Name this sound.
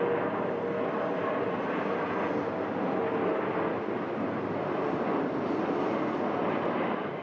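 aircraft engine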